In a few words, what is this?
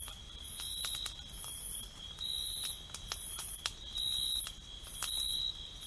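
insects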